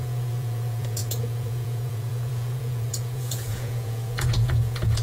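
A few sparse computer mouse clicks, then a quick run of keyboard keystrokes about four seconds in, typing a search word, over a steady low electrical hum.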